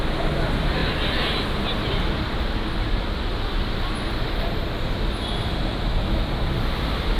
THSR Tainan Station, Guiren District - Walking through the station
Walking through the station
Guiren District, Tainan City, Taiwan